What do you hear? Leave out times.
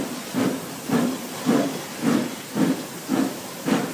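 Steam locomotive No. 85 Merlin, a three-cylinder compound 4-4-0, working along at an even pace.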